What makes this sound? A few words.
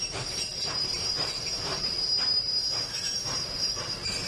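steam locomotive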